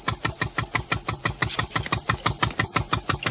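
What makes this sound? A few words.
boat engine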